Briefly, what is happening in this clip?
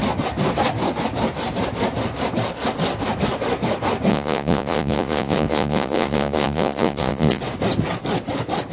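Saw cutting through the hard plastic outer tub of an Ariston front-loading washing machine, in quick, even back-and-forth strokes.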